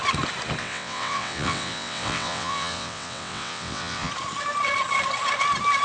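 Cono weeder's toothed cone rotors churning through the waterlogged mud between paddy rows: repeated sloshing and splashing of water and mud. A voice is heard in the background, more so near the end.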